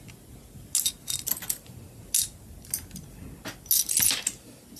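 Small metal costume jewelry pieces clinking against each other as they are handled and dropped back onto a pile, a few separate sharp clinks with lighter ticks between them.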